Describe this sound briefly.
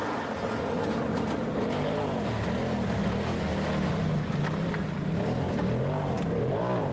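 UTV engine working hard on a steep hill climb, its revs rising and falling rapidly over and over as the throttle is worked and the tyres scrabble for grip.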